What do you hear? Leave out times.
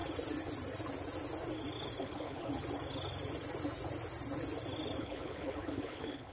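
Steady, high-pitched chorus of insects such as crickets or cicadas.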